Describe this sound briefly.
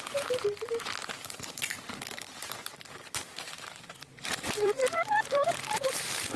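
Wrapping paper crinkling and rustling as a gift box is wrapped by hand, with several sharp crackles.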